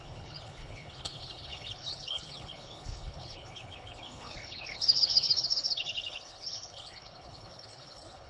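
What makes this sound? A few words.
bird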